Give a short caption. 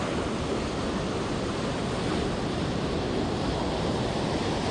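Sea surf breaking and surging over shoreline rocks, a steady loud rushing, with wind buffeting the microphone.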